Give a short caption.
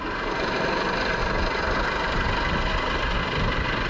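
US Coast Guard MH-65 Dolphin helicopter hovering close overhead: a steady turbine whine and rotor noise.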